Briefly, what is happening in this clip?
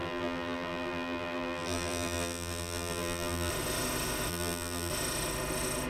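Wood lathe motor running with a steady hum while a hand-held turning tool cuts into a spinning hardwood duck-call blank.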